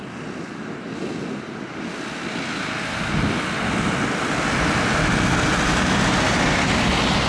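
Boeing 747 freighter's four jet engines roaring as the airliner rolls down the runway after touchdown. The noise swells to a peak about two-thirds of the way through, then eases a little.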